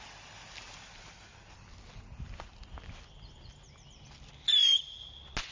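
Butane torch hissing briefly at a bottle rocket's fuse; a few quiet seconds later the Premium Moon Traveler whistling bottle rocket goes off with a short, loud, shrill whistle, followed under a second later by a single sharp bang of its report, which is not too loud.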